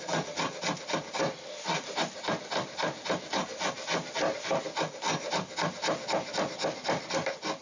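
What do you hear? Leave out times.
Hand tools shaping a scrap oak handle: irregular scraping strokes of a hand plane shaving the wood.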